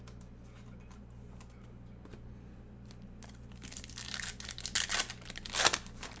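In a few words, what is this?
card pack wrapper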